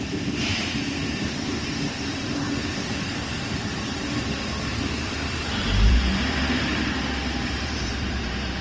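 Stainless-steel passenger train rolling along the platform: a steady rumble of wheels on rail. About five and a half seconds in there is a loud low thud, then a steady low hum.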